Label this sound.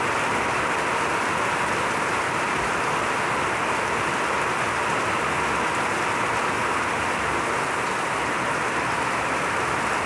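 rain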